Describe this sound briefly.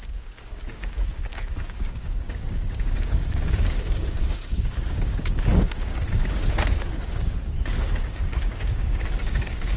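Wind buffeting a helmet-mounted camera during a fast mountain-bike descent on a dirt trail, with scattered knocks and rattles from the bike over bumps.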